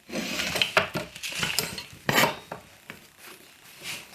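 Steel pipe clamps clanking and clinking against the workbench and the wood as they are set on a glued-up cabinet door frame and screwed tight. The loudest knocks come about a second in and again midway, then it settles to lighter clinks.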